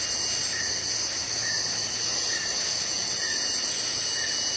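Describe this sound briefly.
Steady, high-pitched drone of forest insects.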